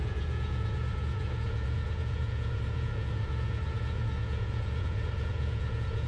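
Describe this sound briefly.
Tour boat's motor running steadily.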